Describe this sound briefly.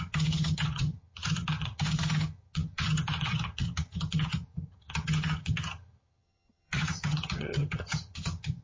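Rapid typing on a computer keyboard, in bursts of keystrokes broken by short pauses.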